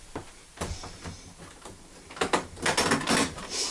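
A suitcase being opened: a run of short clicks and knocks from its catches and lid as it is handled, the loudest a little after three seconds in.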